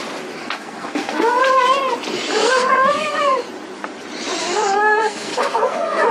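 Persian kitten meowing four times, each meow rising and then falling in pitch.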